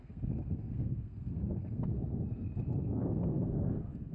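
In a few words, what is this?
fabric cover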